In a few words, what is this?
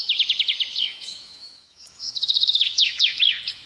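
songbird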